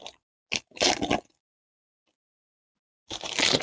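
Foil trading-card pack wrapper being torn open and crinkled by hand, in short crackly bursts: a cluster about a second in and a longer one near the end.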